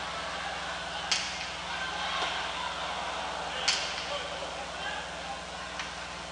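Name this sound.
jai-alai ball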